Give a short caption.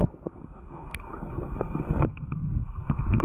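Creek water splashing and gurgling around a camera held at the surface and dipped under, with stretches of muffled rushing and many sharp clicks and knocks.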